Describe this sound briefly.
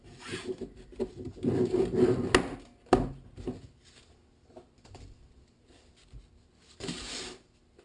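Plastic pipe frame pieces knocking on a wooden workbench and rubbing as they are slid through the fabric sleeves of a cat hammock.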